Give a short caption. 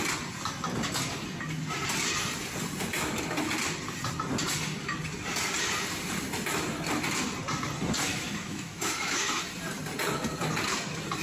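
Metal can-body production line running: a steady low machine hum under dense, irregular metallic clanks and clicks as tinplate can bodies are formed and moved along the conveyor.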